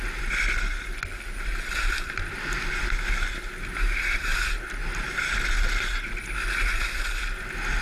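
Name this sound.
skis on snow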